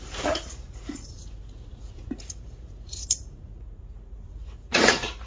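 Scattered rustles and clicks of a metal light fixture and cardboard box being handled and set down. A short, loud hissing burst comes near the end.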